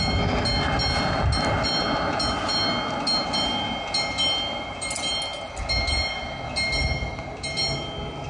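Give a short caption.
Level crossing warning bell ringing over and over at a steady pace, each strike leaving a ringing tone, as the crossing closes and the barriers come down. A low rumble runs underneath.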